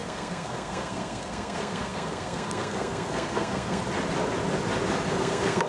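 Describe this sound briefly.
Double-headed steam train passing close by: two steam locomotives and their coaches.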